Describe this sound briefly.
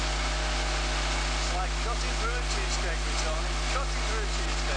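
Outboard motor of a ski boat running steadily at towing speed, with rushing wind and wake noise.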